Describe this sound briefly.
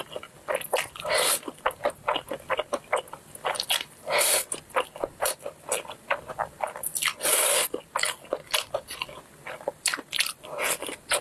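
Close-miked eating of sauced fried chicken and spicy fire noodles: continual wet chewing, mouth clicks and bites, with noodles slurped in. Several louder bursts stand out among the rapid clicks.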